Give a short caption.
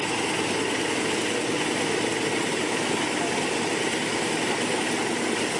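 Fairey Swordfish's Bristol Pegasus nine-cylinder radial engine running steadily and loud.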